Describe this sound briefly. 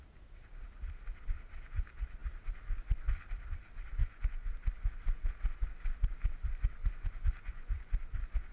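Rapid, rhythmic low thumps from a dog running, as the GoPro mounted on its back jolts with each stride, over a steady high hiss.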